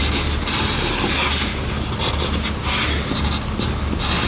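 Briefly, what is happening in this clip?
Graphite pencil scratching on paper in many short, quick strokes, sketching and shading, over a steady low hum.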